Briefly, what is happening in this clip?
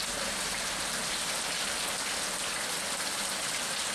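Heavy rain falling steadily onto a paved street and puddles.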